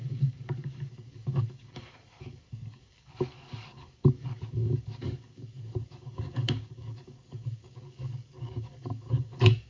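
A metal palette knife sliding and scraping along the hot-glued edge of a watercolour paper pad, cutting the top sheet free, with irregular soft knocks and a few sharp clicks.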